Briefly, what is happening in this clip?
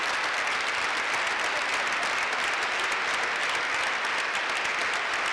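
A large audience applauding, dense and steady.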